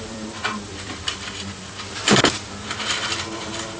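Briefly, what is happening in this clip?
Clicks and knocks of a bicycle's front wheel being removed: the quick-release skewer at the hub is opened and the wheel pulled out of the fork.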